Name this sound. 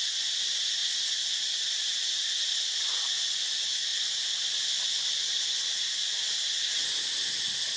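insects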